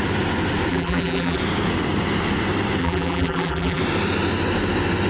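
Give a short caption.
Heavy diesel engine of a loaded dump truck running steadily as it drives and backs up, its low hum shifting slightly in pitch a few times.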